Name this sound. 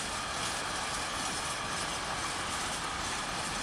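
freight train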